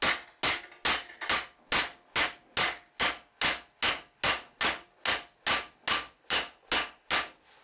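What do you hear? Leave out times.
A steel hammer rapping steadily on a stuck hinge pin of a cast-steel 1967 Mustang lower door hinge held in a bench vise.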